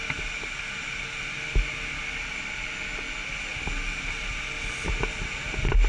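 Steady hum of chairlift station machinery, with scattered clicks and knocks. About five and a half seconds in comes a loud thump as the arriving chair seat meets the skiers loading onto it.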